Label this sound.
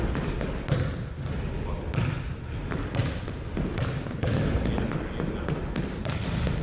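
floor impacts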